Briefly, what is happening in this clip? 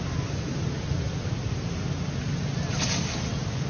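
Steady wind noise rushing on the microphone.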